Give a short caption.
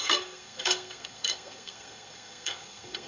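Steel parts of a milling machine's power drawbar clinking and knocking together as it is fitted back onto the spindle top: a handful of sharp metallic clinks, some ringing briefly.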